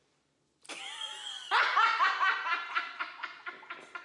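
A woman laughing hard. About a second in it starts with a high squeal, then breaks into loud, rapid pulses of laughter that slowly trail off.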